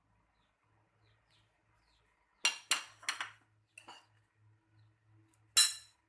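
Metal tongs clinking against a glass bowl and china plates. There are three quick clinks about two and a half seconds in, a fainter one a second later, and a sharp loud one near the end.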